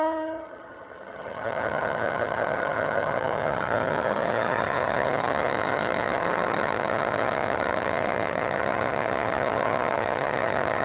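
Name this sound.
train horn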